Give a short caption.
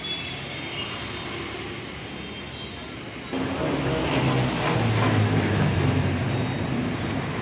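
Busy street background: road traffic running steadily with indistinct voices.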